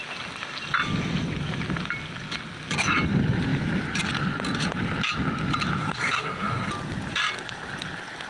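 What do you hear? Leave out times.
Wood fire crackling in a fire-pit grill, with sharp pops scattered throughout, while onions fry in a small skillet set over the flames.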